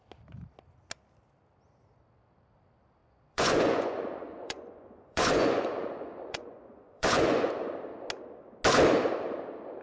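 Five slow aimed shots from an Anderson AM-15 Dissipator 5.56 rifle, spaced just under two seconds apart, starting about three seconds in. Each report echoes and fades over about a second and a half, and each is followed about a second later by a faint ping of the round hitting the steel target.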